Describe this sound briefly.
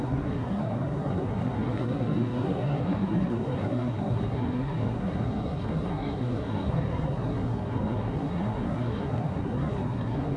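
Steady running noise of a Tokaido Shinkansen bullet train at speed, heard from inside the passenger car.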